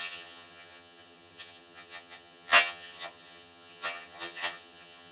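Scattered sharp clicks and taps of small plastic toy pieces being handled, one louder click about two and a half seconds in and a quick cluster of several a second later.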